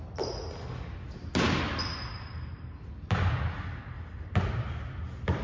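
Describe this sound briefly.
A basketball dribbled on an indoor gym court: about eight irregularly spaced bounces, each echoing in the large hall.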